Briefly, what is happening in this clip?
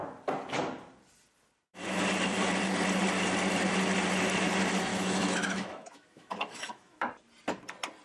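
Workshop work on a rotor blade's tube assembly: a run of short clatters, knocks and scrapes.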